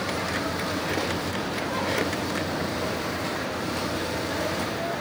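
Steady mechanical clatter of industrial sewing machines running in a garment workroom.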